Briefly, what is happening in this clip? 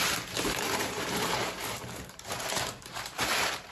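Clear plastic wrapping crinkling and rustling irregularly as it is handled and crumpled.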